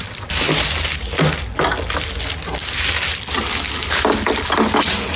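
A handful of short, sharp plastic clicks and knocks, the loudest about one and a half seconds in, as a twist-lock amber bulb socket is handled and fitted into a first-generation Acura TSX headlight housing. A low steady hum runs underneath.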